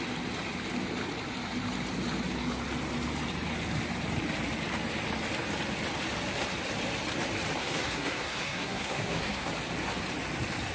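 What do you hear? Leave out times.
Water fountain jets splashing into a shallow pool, a steady rushing of falling water, with a low engine hum from passing traffic rising and falling at times.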